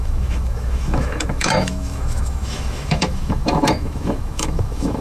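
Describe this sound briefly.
Socket ratchet clicking with scattered metal knocks as the bolts holding a steel fire-extinguisher bracket to a car seat mount are tightened.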